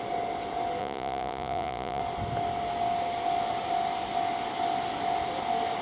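Steady mechanical whirring hum carrying one constant mid-pitched tone, with no change or event through it.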